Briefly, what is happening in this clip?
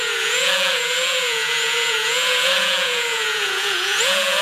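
A racing quadcopter's brushless motors and propellers (ZMR250 frame, 2204 2300KV motors, 5045 props) whine continuously, the pitch swinging up and down with every throttle change during acrobatic flying. The sound is picked up by the camera on board the drone.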